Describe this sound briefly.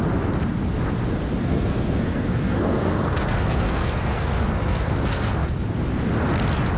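Heavy wind buffeting the microphone of a camera on a BMW R1250RT motorcycle riding at highway speed in gusty wind.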